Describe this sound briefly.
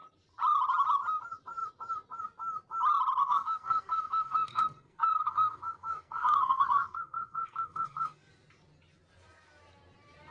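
Zebra doves (perkutut) calling.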